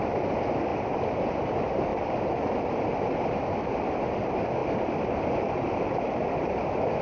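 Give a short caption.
Shallow river running over rocks, a steady rushing of water.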